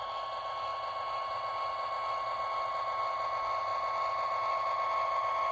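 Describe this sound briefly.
Lionel LionChief Plus O gauge GP-7 diesel locomotive, shell removed, running on the track.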